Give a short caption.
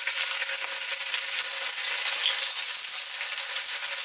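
Masala-coated pomfret pieces shallow-frying in a little hot oil in an iron skillet: a dense crackling sizzle.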